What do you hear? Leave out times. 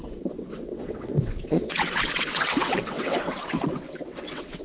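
Scattered knocks and bumps in a small boat with some water splashing, and birds calling in short repeated notes in the background.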